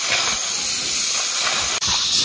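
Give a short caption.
Scattered light clicks and knocks over a low rumble.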